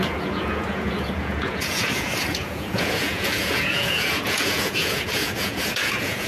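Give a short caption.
Potting soil being handled: a plastic soil bag crinkling and crumbly soil scraped and pressed down by hand into a plastic plant pot.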